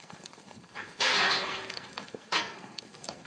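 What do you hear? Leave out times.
Cattle moving about in a steel-panel yard: hooves shuffling and knocking on hay and dirt.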